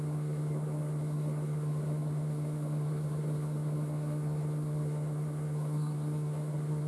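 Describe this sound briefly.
A steady low hum with fainter overtones above it, over a faint hiss.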